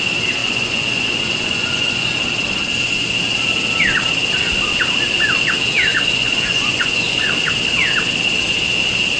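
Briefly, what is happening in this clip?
Forest ambience: a steady, high-pitched insect drone.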